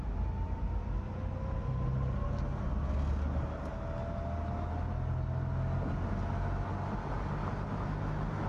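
Home-built electric pickup truck driving in second gear, heard from the cab: a steady low road and drivetrain rumble with a thin whine that rises slowly in pitch as it gathers speed. A few faint ticks come through.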